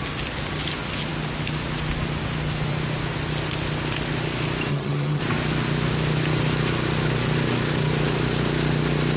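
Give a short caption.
Insects droning steadily.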